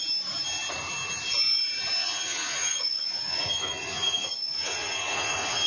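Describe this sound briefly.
Automatic bottle labeling machine and its conveyor running.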